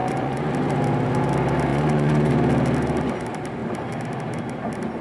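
Hino Blue Ribbon Hybrid city bus's diesel engine pulling under acceleration, growing louder, then dropping away suddenly about three seconds in, leaving the quieter running noise of the bus on the move.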